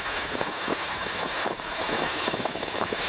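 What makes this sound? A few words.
freight train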